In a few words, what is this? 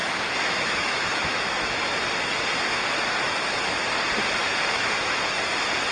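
waterfall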